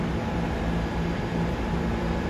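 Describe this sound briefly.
New York City subway train creeping toward the platform: a steady hum and rumble with a few steady tones, no sharp events.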